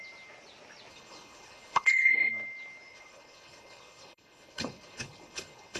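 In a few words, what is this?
mortar and pestle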